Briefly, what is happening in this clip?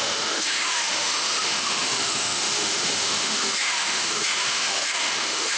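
A power tool running continuously, its pitch rising and falling over and over as it works.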